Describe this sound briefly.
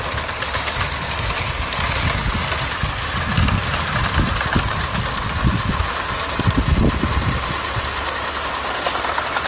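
Garden-scale model trains running along elevated track: a steady mechanical rattle and whir with a faint high whine throughout.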